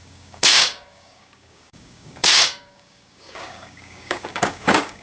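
Two loud shots about two seconds apart from a spring-piston Ruger Air Magnum air rifle, each a sharp crack with a short ringing tail, firing 7 grain .177 pellets at about 1200 fps through a chronograph. A quick run of small clicks and knocks follows near the end.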